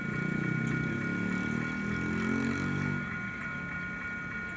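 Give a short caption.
EMD GT22 diesel-electric locomotive's two-stroke diesel engine running as the train approaches.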